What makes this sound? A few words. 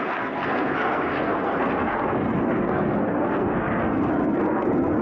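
jet engine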